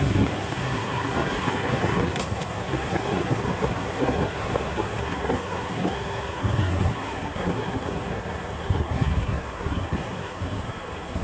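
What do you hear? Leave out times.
Engine and road noise of a vehicle driving along a town street past other traffic.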